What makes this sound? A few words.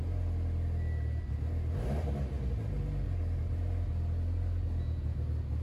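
car engine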